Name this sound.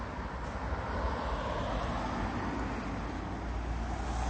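ambient noise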